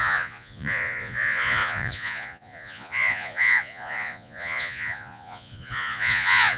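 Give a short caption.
A flock of crows cawing, many short calls overlapping without a break, with patches of low rumbling noise underneath now and then.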